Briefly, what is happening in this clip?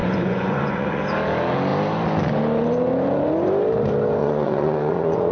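Two cars accelerating hard down a drag strip side by side.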